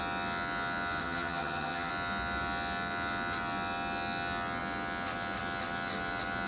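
Electric hair clipper with a number 2 guard running steadily, a constant buzz, as it is worked through short hair to blend a low fade.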